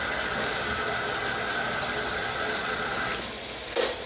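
Just-boiled water pouring from a kettle into a pot, a steady stream that stops about three and a half seconds in, followed by one sharp knock.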